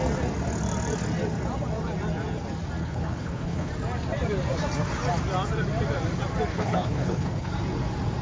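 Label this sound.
traffic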